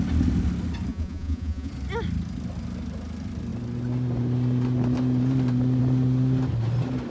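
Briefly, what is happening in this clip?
A motor vehicle's engine running.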